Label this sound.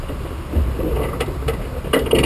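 aircraft cockpit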